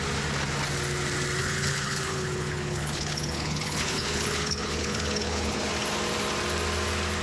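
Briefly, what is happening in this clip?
ASV RT-120 Forestry compact track loader's diesel engine running steadily at high revs, driving its forestry mulcher drum as it grinds brush and ground cover.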